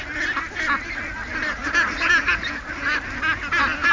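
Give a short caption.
A flock of Pekin and other domestic ducks calling as they walk out of their pen: many short, overlapping quacks and chatter.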